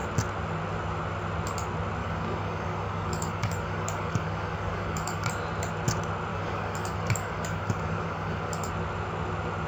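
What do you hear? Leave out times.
Computer mouse button clicks, single and irregularly spaced, about sixteen over the stretch, over a faint steady electrical hum and hiss.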